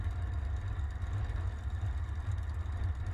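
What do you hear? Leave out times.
Rolls-Royce Merlin V-12 engine of the P-51 Mustang air racer Voodoo running, heard from an onboard cockpit camera.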